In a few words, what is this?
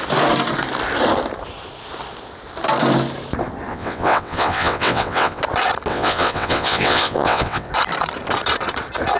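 handling noise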